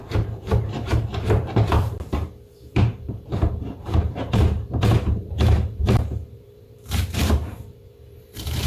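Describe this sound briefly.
Kitchen knife chopping on a plastic cutting board.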